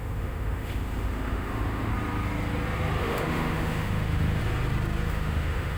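A motor vehicle running over a steady low hum, swelling to its loudest about halfway through and then fading. A few light metallic clicks come from drum brake shoes and springs being handled.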